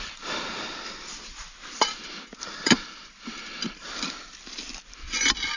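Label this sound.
power tool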